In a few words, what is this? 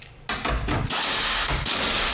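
impact wrench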